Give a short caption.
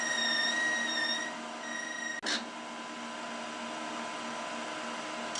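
Wood lathe running steadily, its motor giving a constant hum with a steady whine.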